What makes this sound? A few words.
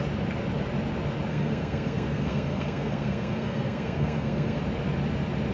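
spoon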